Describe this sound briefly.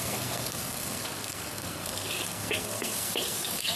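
Pad Thai noodles sizzling and frying in a hot pan as they are stirred, with a steady hiss.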